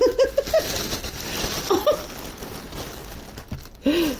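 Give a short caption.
A person giggling in high-pitched bursts.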